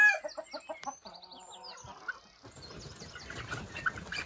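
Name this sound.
chicken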